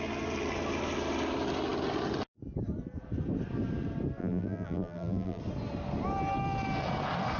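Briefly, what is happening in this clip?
Turbocharged four-cylinder World Rally Car engines at high revs as cars approach and pass on a gravel stage. Each engine note swells as the car nears, steps in pitch at gear changes and climbs again under acceleration.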